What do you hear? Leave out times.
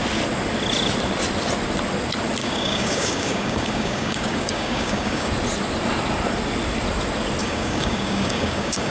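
Close chewing and mouth clicks as food is eaten.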